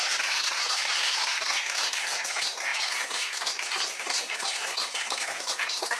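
Audience applauding, dense at first and thinning into separate claps in the second half.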